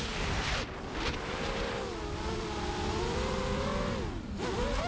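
Miniquad racing drone's four THuG 2204 2300kv brushless motors spinning 5040 props, whining with a pitch that rises and falls with the throttle, heard from the onboard camera with heavy wind rumble on the microphone. Near the end the pitch drops low and then climbs back sharply as the throttle is punched.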